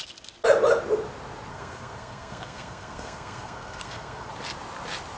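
A few sharp clicks and knocks, then steady outdoor background noise with a brief pitched sound just after it begins and a few faint ticks.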